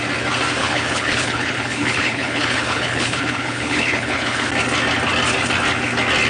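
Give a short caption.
A few knocks and clatters of handling.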